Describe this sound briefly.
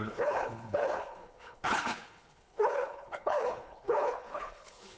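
Dogs barking repeatedly in short, sharp barks, coming in irregular bursts.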